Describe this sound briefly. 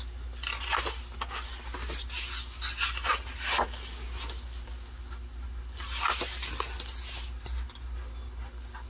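Pages of a large photobook being turned by hand: faint, intermittent paper rustles and swishes with soft taps as each page is handled and laid flat, over a low steady hum.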